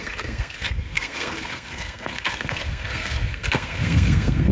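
Steel shovel scraping and knocking through a dry sand, gravel and cement mix on the ground, with several sharp scrapes. A louder low rumbling noise builds near the end.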